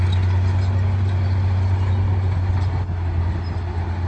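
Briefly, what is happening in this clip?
Heavy diesel engine running steadily with a low drone.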